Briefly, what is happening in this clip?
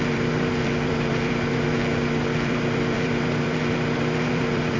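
Microwave oven running with a steady hum.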